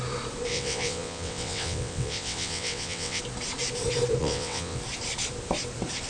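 Marker pen writing on a whiteboard: faint, irregular scratching strokes as letters are written out.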